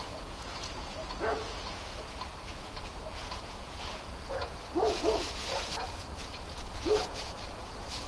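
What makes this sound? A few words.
dog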